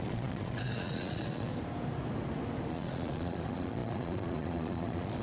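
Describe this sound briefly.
Hong Kong Light Rail Phase 1 light rail vehicle coming into the stop and standing at the platform, rumbling, with several short sharp hisses.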